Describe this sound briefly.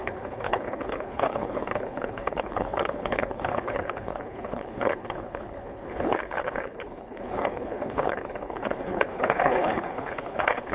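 Inside the cab of a 1987 Ford Ranger pickup with a 2.9L Cologne V6 on the move: steady engine and road noise with scattered clicks and rattles.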